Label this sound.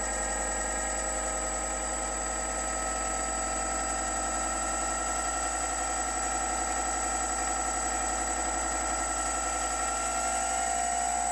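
electric motor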